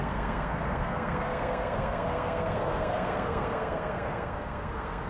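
Steady road traffic noise from cars on a wide city road, with one vehicle's whine passing in the middle; the rumble eases off a little near the end.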